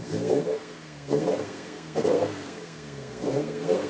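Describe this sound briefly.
Straight-piped 2005 BMW 645i (E63) V8 exhaust revving in long climbs and drops, the engine note rising and falling several times.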